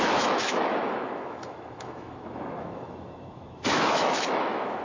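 Two Remington 870 pump shotgun slug shots about four seconds apart, each followed by a long echo dying away. Two faint clicks between the shots, as the pump is worked.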